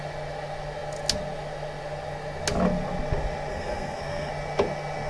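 Steady low hum of a Flashforge Guider II 3D printer running, with three light clicks about one, two and a half and four and a half seconds in, the middle one loudest, as hands and a small tool work at the edge of the build plate.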